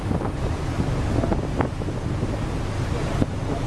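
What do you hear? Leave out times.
Wind buffeting the microphone on the deck of a moving ferry, over a steady low rumble and the rush of the sea.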